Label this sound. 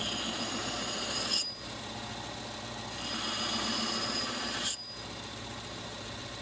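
belt sander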